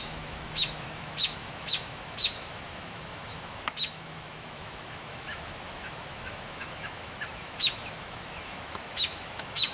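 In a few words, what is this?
robin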